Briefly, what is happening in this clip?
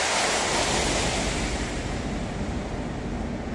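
Madrid Metro 2000A series train running through a tunnel with a steady rumble.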